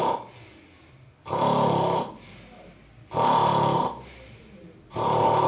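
A man snoring loudly: separate snores of under a second each, coming regularly about every two seconds.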